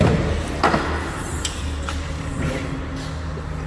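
Trunk lid of a 2011 Dodge Challenger being unlatched and opened: a sharp latch click just after the start, then a second, softer click about a second in, over a steady low background hum.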